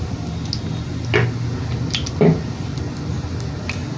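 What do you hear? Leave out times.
Sparse small ticks and crackles.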